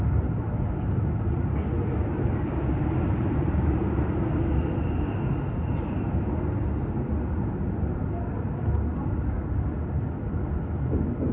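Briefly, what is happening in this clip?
Steady low rumbling background noise, with faint indistinct voices now and then.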